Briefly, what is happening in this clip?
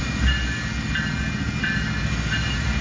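Norfolk Southern GE C44-9W diesel locomotive sounding its horn in the grade-crossing signal, long, long, short, long, over the rising rumble of its engine and train as it approaches.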